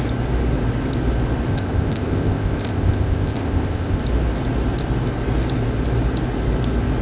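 Rolex caliber 3035 watch movement's date mechanism clicking as the crown and winding stem are turned in a date-change test: about ten light clicks, roughly one every two-thirds of a second, stopping about six and a half seconds in. A steady low hum runs underneath.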